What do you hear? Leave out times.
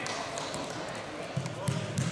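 Men's voices shouting and talking in a large sports hall.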